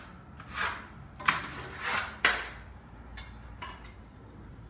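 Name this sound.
plaster sanding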